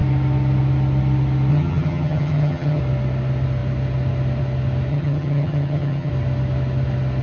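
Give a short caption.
Diesel engine of a Link-Belt 250X3 material handler running steadily, heard from inside the operator's cab as a constant low hum.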